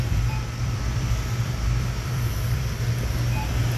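Steady low hum of store background noise, with no distinct event standing out.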